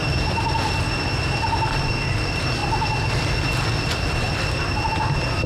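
Outdoor natural ambience: a steady high-pitched insect drone, a short pulsed call repeating about once a second, and a low rumble underneath, with a single sharp knock near the end.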